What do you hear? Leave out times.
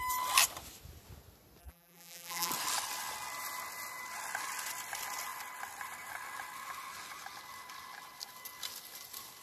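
An RC crawler's electric drivetrain whines steadily at a high pitch, growing louder as the truck approaches.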